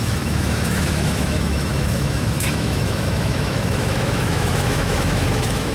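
Steady low rumble of outdoor background noise, with one short sharp click about two and a half seconds in.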